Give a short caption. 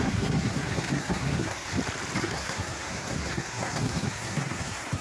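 A horse wading through a shallow stream, its hooves splashing irregularly in the water over the steady rush of the flowing stream.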